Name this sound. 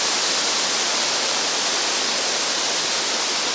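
hiss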